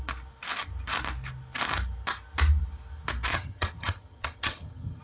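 Irregular clicks and crackles with low thumps as a woofer's leads are touched on and off a small battery's terminals, the speaker cone popping at each contact during a polarity check.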